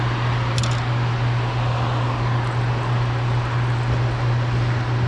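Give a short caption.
Steady low hum over an even rushing-water noise from a hydroelectric dam with one turbine running.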